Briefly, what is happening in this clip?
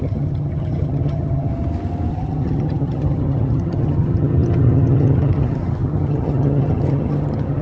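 Car driving, heard from inside the cabin: steady engine and road rumble.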